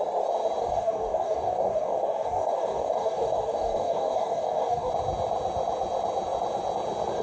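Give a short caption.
Radio-controlled model truck's motor and gearbox running steadily as it drives over dirt.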